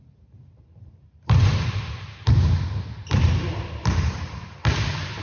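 Basketball dribbled on a hardwood gym floor: five hard bounces, roughly one a second, starting about one and a half seconds in, each ringing on in the hall's echo.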